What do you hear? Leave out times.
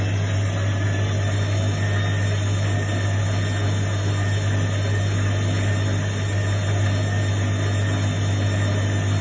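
Indesit front-loading washing machine running with a steady, unbroken low hum.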